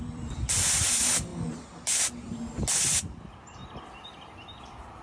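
Four short bursts of hissing spray, the second the longest at under a second, the rest shorter, stopping about two and a half seconds in.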